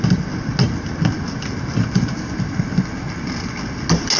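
N scale model trains running on the layout track: a low steady rumble with irregular small clicks of wheels crossing rail joints and turnouts. A sharper double click comes about four seconds in.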